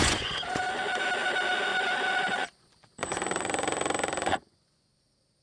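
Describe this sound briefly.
RC plane's motor running loud and whining over rushing air.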